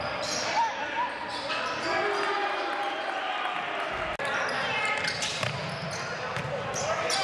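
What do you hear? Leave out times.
Live game sound in a gymnasium: a basketball bouncing on the hardwood court amid indistinct voices of players and spectators, echoing in the large hall.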